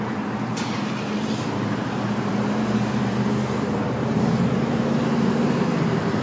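Dodge Challenger R/T's V8 idling steadily through its dual exhaust, a little louder for a few seconds in the middle before settling back near the end.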